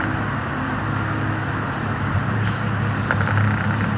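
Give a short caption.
Outdoor ambience.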